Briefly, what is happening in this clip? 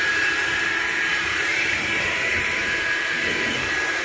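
Hoover Linx cordless stick vacuum running steadily as it is pushed over hard floor: a constant high motor whine over a rush of air.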